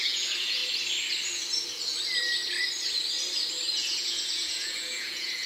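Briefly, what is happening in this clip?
Birds singing and calling in a dense outdoor chorus of short, high chirps and trills that runs on without a break.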